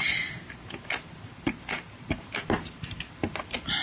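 Paper and cardstock pieces being handled and set down on a craft mat: faint, scattered light clicks and taps, a dozen or so, with a brief higher-pitched rasp near the end.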